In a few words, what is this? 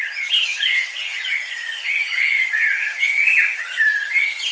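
bird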